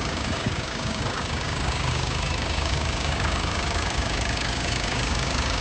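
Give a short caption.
Mazda Bongo Friendee's turbo diesel engine idling steadily, with a low, even hum.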